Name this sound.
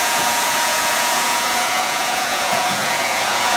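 hair dryer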